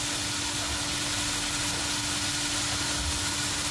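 Potato fries deep-frying in hot oil, a steady, even sizzle.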